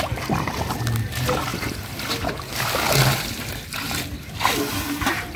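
Irregular splashing and sloshing of shallow muddy water, with wet grass and water plants rustling, as someone steps and reaches through a flooded marsh edge.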